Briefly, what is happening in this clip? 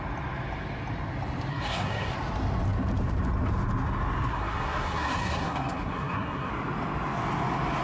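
Low steady rumble of road traffic heard from inside a car's cabin.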